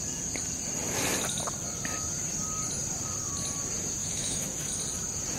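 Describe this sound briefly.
Insects trilling in a steady high-pitched drone.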